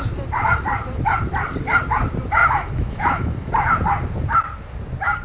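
A dog barking over and over in quick short barks, about three a second, with a few brief pauses, over a steady low rumble.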